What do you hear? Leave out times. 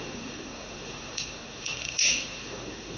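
Small pocket lighter being struck.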